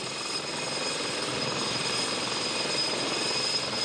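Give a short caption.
Westland Navy Lynx helicopter's twin Rolls-Royce Gem turboshaft engines running under power with the rotor turning. A steady high turbine whine sits over dense engine and rotor noise that grows slightly louder.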